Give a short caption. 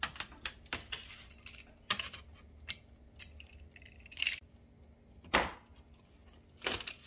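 Metal kitchen utensils clinking and knocking against a glass convection-oven bowl, its wire rack and a stainless steel counter: a string of separate sharp clinks and knocks.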